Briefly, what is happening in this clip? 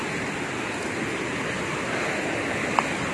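Muddy river rapids rushing over rocks below a waterfall: a steady roar of water that grows gradually louder as the rapids come closer.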